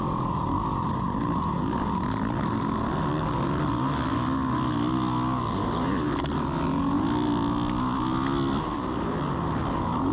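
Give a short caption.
Motocross dirt bike engine revving up and dropping back again and again as the throttle is opened and closed around the track.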